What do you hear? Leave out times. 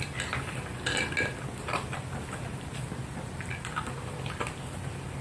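Toy poodle eating dry kibble from a plastic bowl: faint, scattered crunching and pellets clicking against the bowl.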